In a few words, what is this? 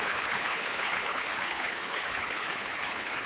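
audience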